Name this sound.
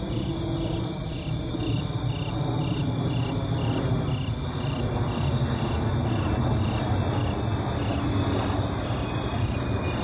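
insects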